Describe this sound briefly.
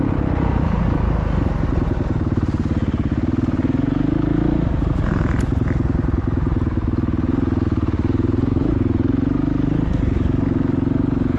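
Motocross motorcycle engines running at speed, their pitch rising and falling as they rev.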